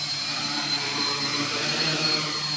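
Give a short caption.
Tarot 680 multicopter's electric motors and propellers whirring in a hover, their pitch rising and falling again and again over a steady high whine. The motors keep speeding up and slowing down to hold it level as it flies in manual mode, where it has stability problems.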